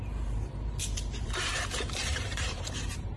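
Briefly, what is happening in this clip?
Handling noise of a gloved hand moving the plastic case of a Micronics PF330 flowmeter.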